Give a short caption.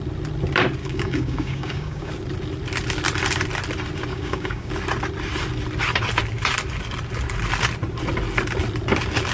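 A paper envelope being handled: quiet, uneven rustling and crinkling as it is folded shut and pressed flat.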